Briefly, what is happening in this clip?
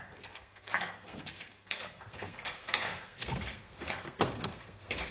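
Irregular metallic clicks and clanks from a hydraulic engine crane and its lifting chain as a car engine is hoisted out of the engine bay.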